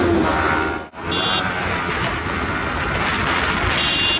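Riding noise from a moving motorcycle, wind and engine together as a steady rush, with two short high-pitched beeps about two and a half seconds apart.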